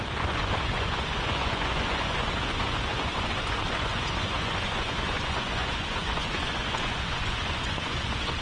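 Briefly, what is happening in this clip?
Heavy rain falling steadily: a dense, even hiss with many small drop impacts ticking through it.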